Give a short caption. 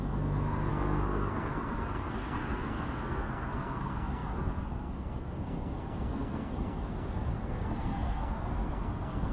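Road traffic passing close by: car and lorry engines running.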